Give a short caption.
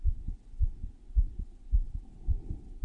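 A man's heart beating hard and thumpy, picked up by a microphone strapped against his chest: a steady, even run of deep beats.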